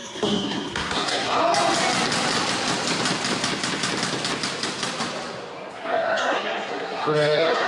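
Badminton doubles play on an indoor court: high squeaks near the start, then a run of sharp, evenly spaced taps, about seven a second, for some four seconds, followed by voices.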